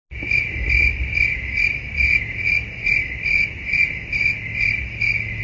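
A cricket singing: a steady high trill that swells and fades about twice a second, starting just after the beginning, over a faint low rumble.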